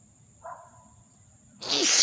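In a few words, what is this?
sneeze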